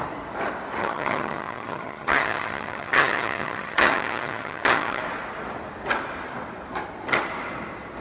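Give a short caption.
A troupe of dancers in wooden clogs stamping and clacking in unison.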